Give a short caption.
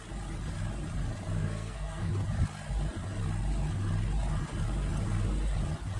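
Massey Ferguson GC1723E compact tractor's three-cylinder diesel engine running steadily as its front loader pushes fill dirt back into a trench, the engine note rising and falling a little with the load.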